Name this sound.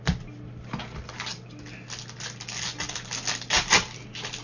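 card pack wrapper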